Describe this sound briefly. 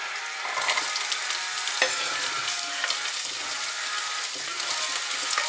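Diced onion, celery and carrot sizzling as they go into hot olive oil in a stainless steel pot.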